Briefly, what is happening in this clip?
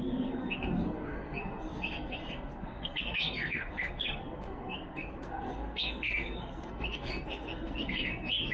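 Himalayan bulbul (white-cheeked bulbul) singing.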